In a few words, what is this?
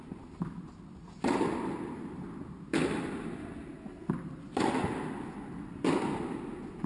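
tennis ball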